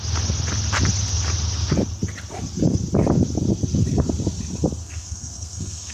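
Footsteps crunching irregularly on gravel, heaviest in the middle of the stretch, over a steady low rumble.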